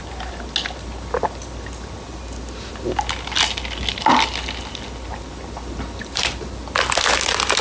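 Plastic jelly bean bag being handled as the candies are put back into it: a few faint clicks and one sharper tap about three and a half seconds in, then steady crinkling of the bag in the last second.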